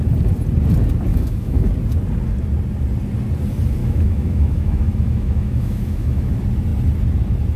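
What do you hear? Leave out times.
Steady rumble of a Honda CR-V driving along a rough gravel road, heard from inside the cabin. Tyre and road noise mix with the engine's low drone.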